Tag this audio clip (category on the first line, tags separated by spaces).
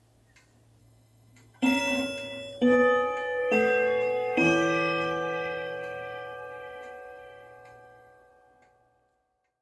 Sound effects > Other mechanisms, engines, machines
Phone-recording first-quarter grandfather-clock first clock grandfather quarter chime